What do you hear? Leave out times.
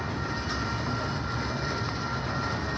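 Freight train of enclosed autorack cars rolling slowly past, a steady rumble of wheels on rail with a faint, steady high whine over it.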